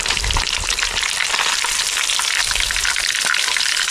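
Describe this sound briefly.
Grouper frying in hot oil in a small wok: a dense, continuous sizzling crackle of spitting oil, with a few low thumps.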